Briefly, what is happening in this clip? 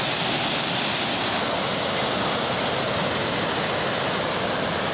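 Floodwater rushing through the partly built overflow section of a dam: a loud, steady, even rush of turbulent water.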